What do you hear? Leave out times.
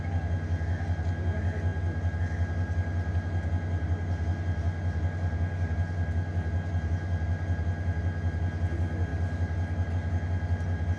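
Diesel engine of a standing passenger train running at idle: a steady low drone with a faint, steady high whine above it.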